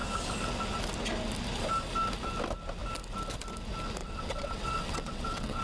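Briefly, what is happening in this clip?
Crawler excavator diesel engine running while the machine is moved on a lowboy trailer.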